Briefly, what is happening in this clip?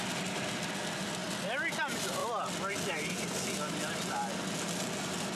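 Steady road and engine noise inside a car's cabin while cruising on a highway, with a constant low hum.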